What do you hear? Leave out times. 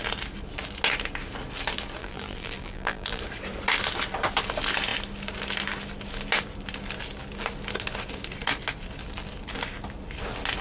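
Blocks of gym chalk crushed and squeezed in bare hands: irregular hard, crunchy cracks and crackles as chunks break, with softer crumbling of the powdery pieces between.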